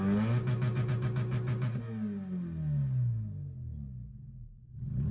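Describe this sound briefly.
Car engine revved in place through an exhaust with an electric cut-out valve opened for a straight-pipe sound, heard from inside the cabin.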